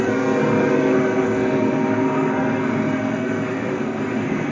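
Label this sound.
train horn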